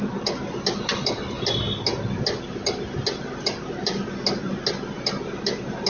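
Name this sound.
turn signal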